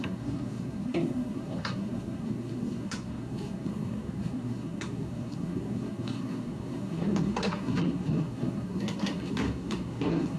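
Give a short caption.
Plastic pipes and connector fittings knocking and clicking as a pipe-frame chair is pushed together and moved about on a tabletop.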